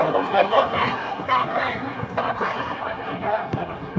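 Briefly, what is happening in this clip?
Match sound at a football ground: overlapping, indistinct shouts and calls from players and spectators, with a few sharp thuds of the ball being kicked.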